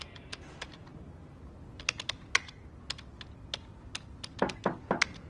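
Typing on a computer keyboard: irregular keystrokes that pause briefly before the middle and then resume. About four and a half seconds in come three heavier knocks, a knock at the office door.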